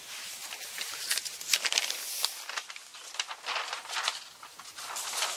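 Rustling and crinkling of men's kimono underrobes (nagajuban) being handled, with irregular soft clicks. It is loudest about one and a half seconds in and again near the end.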